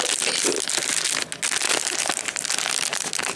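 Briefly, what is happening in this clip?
Clear plastic bags crinkling and crackling as they are handled and turned over.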